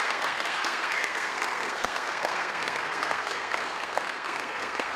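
Audience applauding steadily: many hands clapping together in a continuous clatter.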